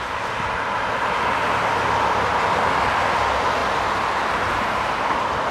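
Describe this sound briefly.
Road traffic.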